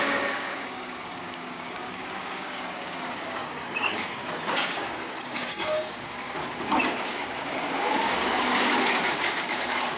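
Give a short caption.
Autocar ACX garbage truck with an Amrep automated side-loader at work.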